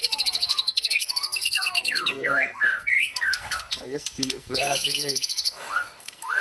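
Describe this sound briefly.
White-rumped shama (murai batu) singing loudly.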